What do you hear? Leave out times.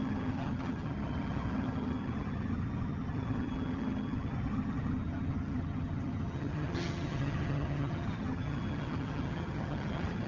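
Inside a 2002 Gillig Advantage transit bus under way: the Cummins ISC inline-six diesel and Voith 864.3E automatic transmission run with a steady low drone whose pitch shifts several times, under a thin high whine that wavers up and down.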